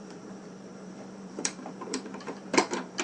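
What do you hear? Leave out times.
Light metal clicks and ticks of a small flat wrench on the arbor nut as a diamond blade is tightened onto a wet tile saw's arbor.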